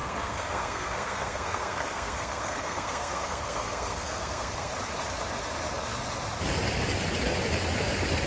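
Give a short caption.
Fountain jet splashing into its pool.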